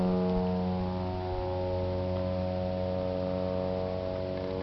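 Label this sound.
airplane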